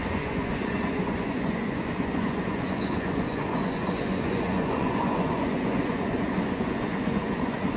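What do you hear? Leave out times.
A diesel-electric freight train led by a CSR locomotive passes close by, hauling a long line of container flat wagons whose wheels rumble over the rails.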